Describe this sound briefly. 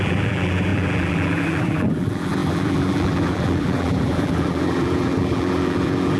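Motorcycle engine running at a steady cruising speed, heard from a bike-mounted camera under heavy wind and road noise, with a few brief dips in the sound.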